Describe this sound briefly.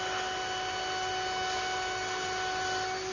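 High-speed CNC router spindle, a 3.2 kW 24,000 rpm Jianken unit, running with a steady high-pitched whine over a hiss.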